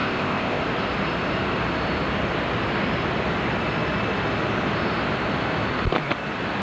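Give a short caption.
Steady jet aircraft engine noise, an even rush with a faint high whine over it.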